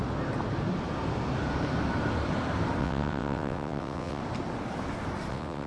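Steady city street noise with road traffic, with a few faint ticks.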